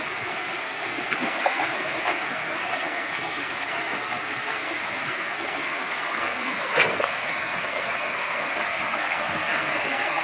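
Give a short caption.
Shallow rocky river running steadily, with splashing as a Rottweiler wades through the water.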